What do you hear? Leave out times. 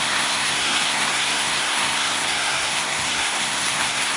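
Lionel post-war O-gauge tinplate trains running on three-rail track: a steady whir of the locomotive motors and the rattle of wheels on the rails.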